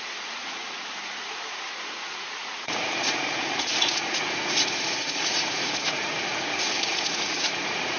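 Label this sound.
power tool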